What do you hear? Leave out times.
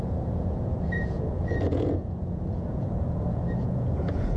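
Steady low machine rumble.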